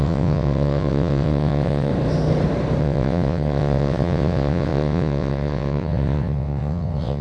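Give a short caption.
Motorcycle engine running steadily while riding, with road and wind noise.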